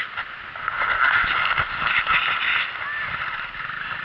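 Plastic saucer sled hissing and scraping over snow as it is towed, with scattered small knocks from bumps in the surface.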